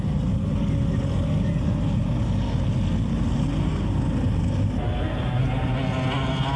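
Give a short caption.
Formula 1 racing powerboats' outboard engines running flat out on the water, a steady, dense engine drone.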